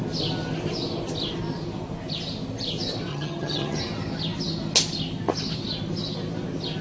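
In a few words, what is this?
rooster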